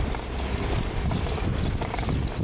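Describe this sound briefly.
A bicycle rolling over asphalt, heard through a camera mounted on the bike: irregular knocks and rattles from the bike and mount, over a steady low wind rumble on the microphone.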